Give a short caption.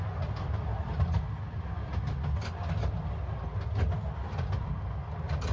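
Rumble of a 10¼-inch gauge miniature railway carriage running along the track, heard from inside the carriage, with scattered clicks and rattles from the wheels and bodywork.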